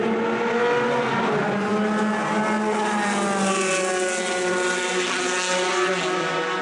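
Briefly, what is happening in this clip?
Single-seater formula racing car's engine running hard on the straight, its pitch climbing and dropping as the revs change.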